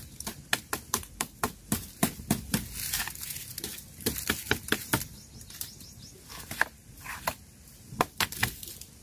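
Wood campfire crackling, with many irregular sharp pops and snaps, several a second, and duller knocks of burning sticks being shifted in the fire.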